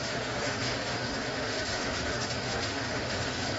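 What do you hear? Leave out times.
Steady rushing background noise with a faint low hum underneath, without distinct knocks or clicks.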